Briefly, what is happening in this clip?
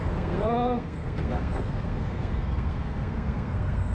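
Steady engine and road rumble of a moving BRTC bus, heard from inside, with people's voices over it.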